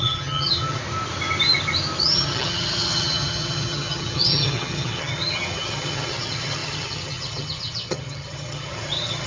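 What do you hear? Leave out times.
Domestic canaries chirping and singing in short, high, quick trills.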